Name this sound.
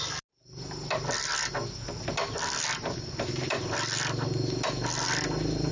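mechanical clicks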